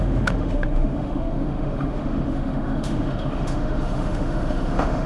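Engine of a Mercedes-Benz Citaro G C2 articulated bus idling steadily at a stop: a steady low rumble with an even whine over it, and a couple of light clicks.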